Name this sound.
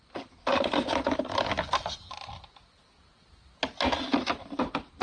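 drip tray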